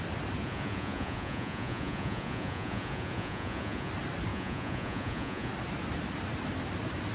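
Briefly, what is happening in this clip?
Small river waterfall pouring between rocks into a pool: a steady, deep rush of falling water, unchanging throughout.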